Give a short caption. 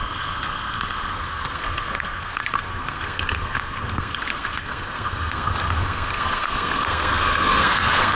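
Whitewater rapids rushing around a kayak at high water, with scattered splashes from paddle strokes and a low rumble of wind on the camera's microphone.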